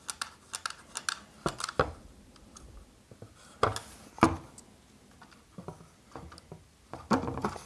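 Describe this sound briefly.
Irregular light clicks and taps as a clock's hands are pressed and adjusted on the shaft of a small battery clock movement, with the dial under them being handled.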